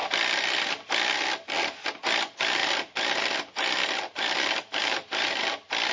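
Power drill driving a long screw into a log corner brace, run in a string of short bursts with brief breaks, about two a second.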